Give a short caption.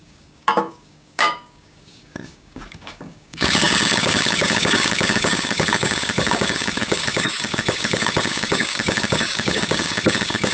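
HM-01 miniature hit-and-miss model engine being pull-started by a cord on its flywheel.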